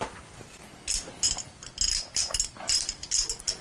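Irregular light clicks, a few per second, as a small metal brain-teaser puzzle is handled and its pieces knock together.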